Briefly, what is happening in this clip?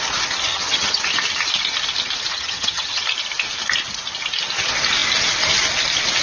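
A whole pompano pan-frying in shallow hot oil: a steady sizzle with scattered crackling pops.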